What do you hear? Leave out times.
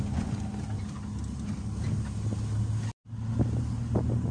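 Engine and road noise of a moving car heard from inside the cabin: a steady low hum.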